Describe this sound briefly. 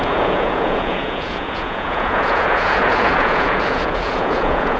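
Surf rushing on a beach, a steady wash of noise that swells and eases slowly.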